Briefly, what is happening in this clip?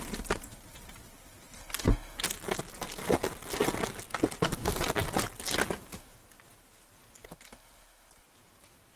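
A foil trading-card pack wrapper being torn open and crinkled, and the cards slid out of it: faint, scattered rustles and clicks.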